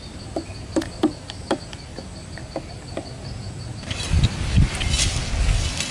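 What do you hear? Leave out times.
Outdoor sounds from several spliced scenes.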